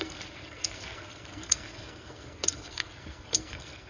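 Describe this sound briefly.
Food stir-frying and sizzling in a pan, with a spatula tapping and scraping against the pan at irregular intervals over a low steady rumble.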